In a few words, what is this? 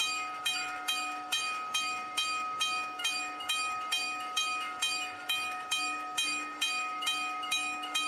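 crossing bell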